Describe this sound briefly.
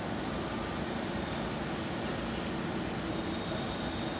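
Caterpillar 320D L excavator's C6.4 diesel engine running steadily under working load as the boom and bucket move.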